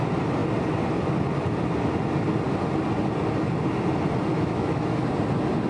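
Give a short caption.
Steady cabin noise of a Boeing 747-400 on final approach, the engines and airflow heard from a window seat beside the wing.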